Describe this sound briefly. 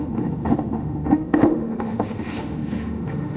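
Screwdriver turning a small locking set screw into the metal button clamp of a Juki button-sewing machine.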